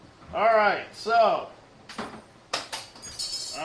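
Two short vocal sounds from a man, then sharp clicks and a high metallic clinking rattle in the last second and a half as the track saw is taken in hand on its aluminium guide rail. The saw's motor is not running.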